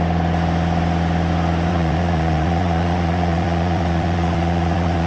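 Light touring aircraft's piston engine and propeller droning steadily in cruise, heard from inside the cabin.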